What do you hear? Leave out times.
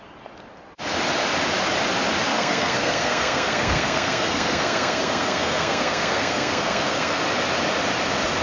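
Rushing river water.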